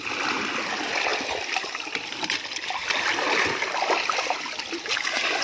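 Shallow muddy water sloshing and trickling, with small splashes and scattered light clicks.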